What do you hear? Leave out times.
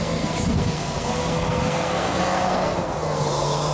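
BMW sedan's engine running hard while the car drifts on snow.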